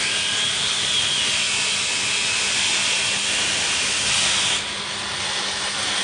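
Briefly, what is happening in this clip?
Angle grinder grinding metal: a loud, harsh, steady grinding hiss with a wavering high whine.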